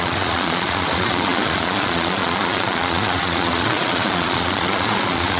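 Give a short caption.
River water rushing over a small rocky cascade and around boulders, heard close up: a steady, even wash of splashing water.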